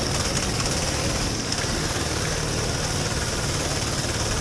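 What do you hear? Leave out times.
Rental go-kart engine running steadily at racing speed, heard from a helmet-mounted action camera with wind rushing over it.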